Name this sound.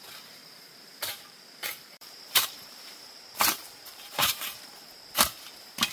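rooster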